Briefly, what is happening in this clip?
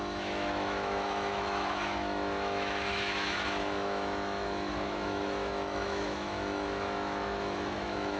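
A small electric pressure-washer pump, the kind used to jet-clean an air conditioner evaporator.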